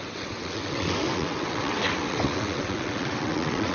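Small sea waves breaking and washing up a sandy beach: a steady wash of surf.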